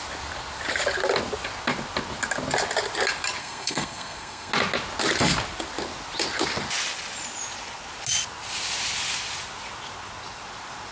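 Irregular clattering of small hard objects being handled: a string of light clicks and knocks, then a brief soft hiss near the end.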